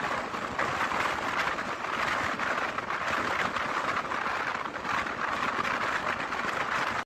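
Steady rush of an LHB passenger coach's wheels and the wind of its passage, heard from the coach's open door while the train runs at speed, with wind buffeting the microphone. It cuts off suddenly near the end.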